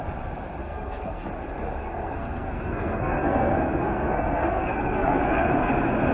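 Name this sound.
jet airliner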